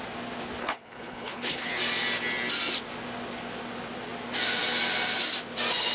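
Makita cordless drill/driver driving screws into MDF, its motor whirring in several short runs, the longest about two-thirds of the way through. There is a sharp knock about half a second in.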